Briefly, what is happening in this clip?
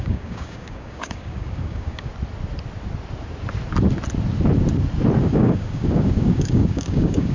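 Gusts of wind rumbling on the microphone, with light metallic clinks of a horse's curb bit, its rings and chain jingling as it is fitted into the mouth.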